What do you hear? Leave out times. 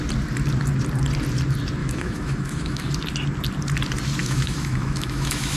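Several cats and kittens eating wet food together from a tray and bowl: a constant patter of small wet chewing and lapping clicks over a steady low hum.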